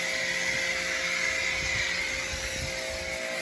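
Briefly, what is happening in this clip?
Pressure washer running with a foam cannon on its gun, spraying a steady stream of soap foam onto a truck's body, over a steady whine from the machine that drops out briefly now and then.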